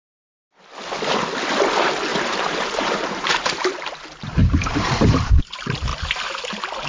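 After about a second of silence, shallow lake water sloshes and splashes around a person wading beside a boat. Toward the middle come a few low bumps and one sharp knock, the loudest sound, as he hauls himself up onto the boat's stern.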